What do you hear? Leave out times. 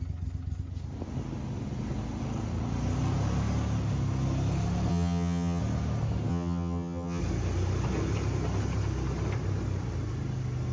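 Gator-Tail surface-drive mud motor running under way, pushing an aluminium skiff.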